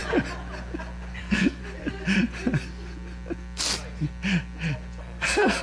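Laughter and scattered chuckling. About three and a half seconds in there is one short, sharp breathy burst like a sneeze, and louder laughter starts near the end.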